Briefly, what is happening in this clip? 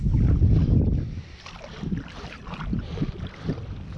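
Creek water splashing and sloshing as a fishing magnet is hauled in hand over hand on a wet rope.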